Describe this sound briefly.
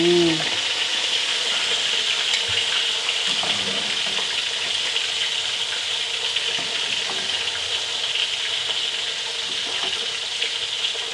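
Fish frying in hot oil in a wok: a steady sizzle, with a few light clinks of a metal slotted ladle against a pot.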